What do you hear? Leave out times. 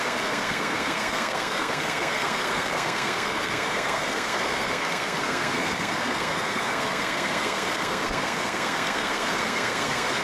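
Shallow, rocky stream flowing over stones in riffles: a steady, even rush of water.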